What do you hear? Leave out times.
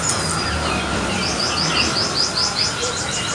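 Small birds chirping.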